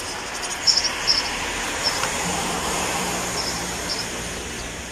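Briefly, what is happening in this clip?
Outdoor suburban street ambience: distant road traffic swelling and fading as a soft hiss.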